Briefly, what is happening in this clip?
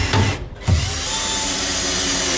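Electric power tool running in several short bursts.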